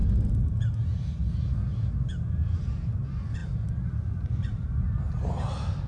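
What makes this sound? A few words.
jet aircraft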